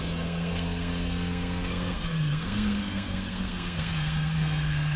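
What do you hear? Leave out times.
Race-prepared car's engine heard from inside the cabin while lapping a circuit.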